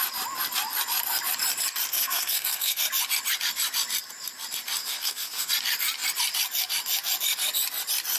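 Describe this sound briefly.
Lansky Deluxe sharpening hone, a stone on a guide rod, stroked rapidly back and forth across a clamped steel knife edge, making a dense, steady rasping.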